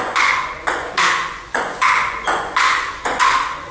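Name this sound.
table tennis ball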